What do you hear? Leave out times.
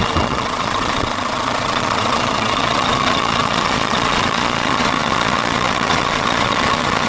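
Iveco EuroStar 480's Cursor 13 inline-six turbodiesel idling steadily, heard close up at the open engine bay with the cab tilted.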